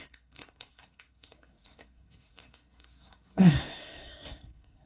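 Foil wrapper of a Pokémon booster pack crinkling in the hands with small crackles, then a loud rip about three and a half seconds in as the pack is torn open.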